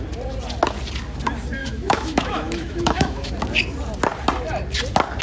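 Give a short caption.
One-wall paddleball rally.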